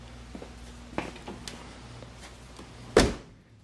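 Rear hatch of a 1986 Ford Mustang GT (Fox-body hatchback) being closed: a few light clicks as it is lowered, then one loud slam about three seconds in as it shuts.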